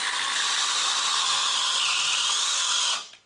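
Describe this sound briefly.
DeWalt 20V XR hammer drill driver on high speed in drill mode, boring through a wooden board with a spade bit: a steady motor whine over the chatter of the bit cutting wood.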